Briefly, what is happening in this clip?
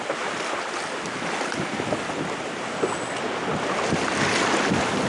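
Wind buffeting the microphone over water rushing and splashing around a boat under way.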